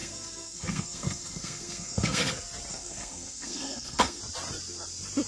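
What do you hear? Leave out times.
Baby Asian elephant playing with a ball in a sandy pen: a few thumps and scuffs.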